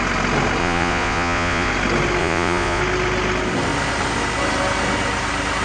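Heavy diesel truck engine running steadily.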